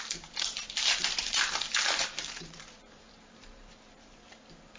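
Plastic wrapper of a hockey card pack crinkling and tearing as it is opened, loudest about two seconds in. It then quietens to a few faint clicks of the cards being handled.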